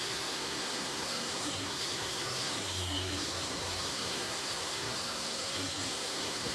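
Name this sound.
angle grinder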